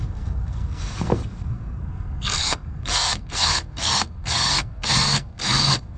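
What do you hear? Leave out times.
DeWalt cordless drill boring a hole into a sailboat mast for a threaded screw, run in many short trigger bursts of motor whine, about twenty of them.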